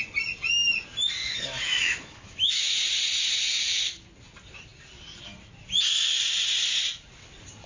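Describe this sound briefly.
Black-winged kite calling.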